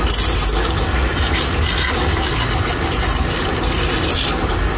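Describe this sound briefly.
Small aquarium gravel poured from a plastic cup into a glass fish bowl.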